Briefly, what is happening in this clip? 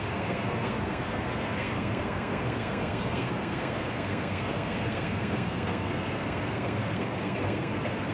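Freight boxcars of a metre-gauge train rolling past: a steady rumble of steel wheels on the rails, with occasional clicks as the wheels cross rail joints.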